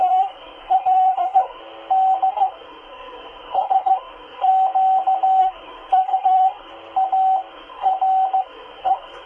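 Morse code (CW) practice sent at about 11 words a minute over a 2-meter FM amateur repeater, heard through a handheld transceiver's speaker. A single steady tone is keyed in dots and dashes, in groups with short pauses between them, over constant radio hiss.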